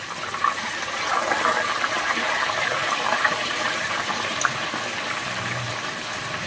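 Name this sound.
frying oil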